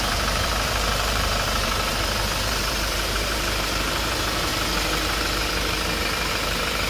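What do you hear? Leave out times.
2008 Kia Sorento engine idling steadily, heard close up from the open engine bay.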